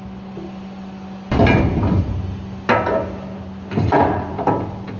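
Two halves of a steel piston rod support being set in place around a piston rod, knocking against each other and the rod: a clunk about one and a half seconds in, another near three seconds, then two close together around four seconds, over a steady low hum.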